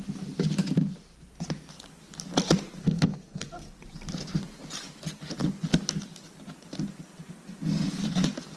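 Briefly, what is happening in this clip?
A cardboard parcel being cut open with scissors: many short snips, scrapes and clicks as the blades work through packing tape and cardboard, with the box being handled and shifted on the table.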